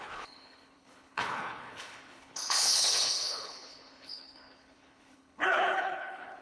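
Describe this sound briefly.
Basketball bouncing on a hardwood gym floor: a handful of separate hard bounces, each ringing and echoing around the gym.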